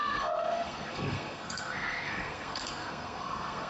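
Two faint computer mouse clicks about a second apart, each a short sharp tick.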